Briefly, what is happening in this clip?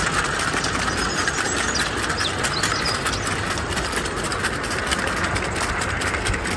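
O gauge live steam model of an LNER Q6 0-8-0 locomotive running on the track: a steady mechanical clatter with many small clicks.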